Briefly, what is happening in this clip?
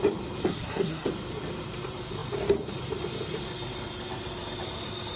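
Interlocking block-making machine running with a steady motor hum.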